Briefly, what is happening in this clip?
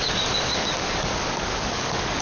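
Steady outdoor ambience.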